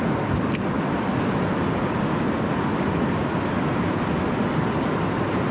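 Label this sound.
weir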